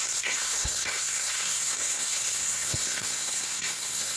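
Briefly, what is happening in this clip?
Diced onion and potato sizzling in hot oil on a tawa, stirred and scraped with a metal spatula, with several sharp clicks as the spatula strikes the pan.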